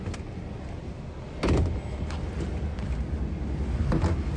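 Steady low hum inside an airliner cabin, with a few knocks and thumps of movement and handling: the loudest about two seconds in, two more near the end.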